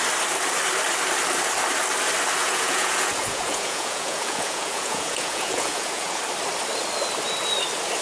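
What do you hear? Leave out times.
Shallow stream running over rocks, a steady rush of water.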